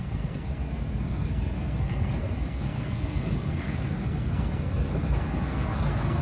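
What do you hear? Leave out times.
Roadside traffic: a steady low rumble of distant vehicles.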